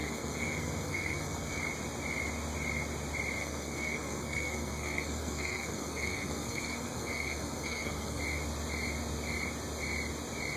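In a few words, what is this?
cricket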